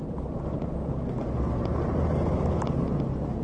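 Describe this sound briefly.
A scooter engine running at low speed with road noise.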